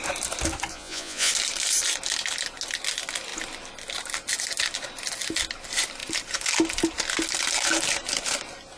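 Topps Chrome football card pack wrapper being torn open and crinkled in the hands: a dense run of crackles and rustles, loudest about one and a half seconds in and again near the end.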